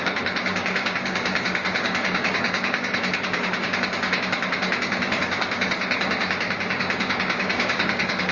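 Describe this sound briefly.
Automatic paper envelope making machine running steadily, a fast, even mechanical clatter.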